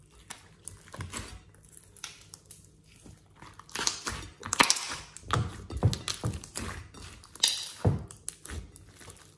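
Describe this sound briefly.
Hands squeezing and kneading a large mass of glossy slime in a glass bowl: wet squelching with quick crackling clicks in bursts, with short quieter pauses between squeezes.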